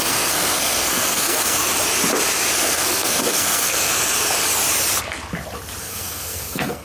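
A garden hose spraying water over a gutted flounder to rinse it clean: a steady hiss that cuts off about five seconds in, followed by a fainter wash of water and a few knocks.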